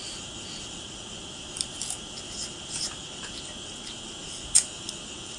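A quiet stretch with a steady high-pitched hum and a few light clicks and taps, two or three close together about two seconds in and a sharper one near the five-second mark.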